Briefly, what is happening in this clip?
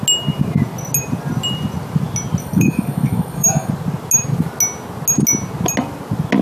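Wind chime of metal tubes hung with seashell pieces and a glass ball, swaying and tinkling with many irregular strikes.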